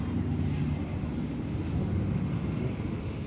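Four-cylinder speedway sedan engine running on a dirt track, a steady low drone that swells slightly now and then with the throttle.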